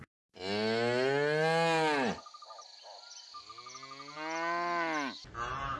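Cattle mooing: two long moos with a short pause between them, each rising and then falling in pitch.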